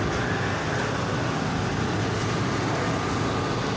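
Steady outdoor background rumble and hiss, with no single clear event.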